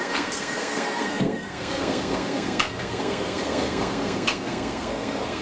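Banknote sheet-handling machinery running steadily, with a few sharp clicks and knocks as stacks of printed sheets are moved and set down.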